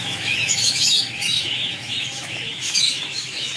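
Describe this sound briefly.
A flock of small caged birds chirping and chattering continuously, many calls overlapping.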